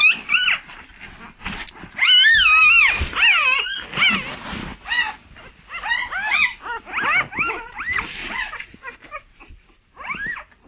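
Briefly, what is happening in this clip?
Newborn puppies squeaking and whining.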